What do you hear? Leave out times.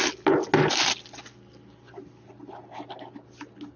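A cardboard trading-card box being unwrapped and opened by hand.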